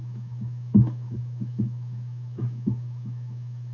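A low steady hum with a few soft, faint thumps over it, the loudest about a second in.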